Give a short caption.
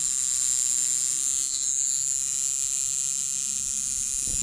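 Coil tattoo machine buzzing steadily as it lines a tattoo outline on skin.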